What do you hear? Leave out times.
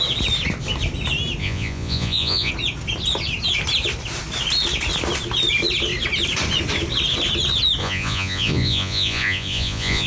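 A flock of young chickens peeping steadily, with many short, high chirps that fall in pitch and overlap one another. Now and then there is a flutter of wings.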